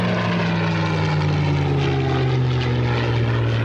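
Rolls-Royce Merlin-engined piston warbird flying past with a steady engine drone. The engine note drops in pitch over the first couple of seconds as the aircraft goes by, then holds low.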